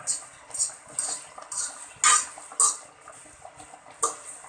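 Metal fork scraping and clinking against a metal wok as pork steak pieces are turned in sauce. About seven quick scrapes, the loudest a sharp clank a little over two seconds in.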